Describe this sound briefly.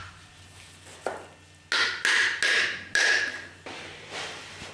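Hammer tapping in a woodworking shop: two quick runs of four sharp taps, each with a short ringing note.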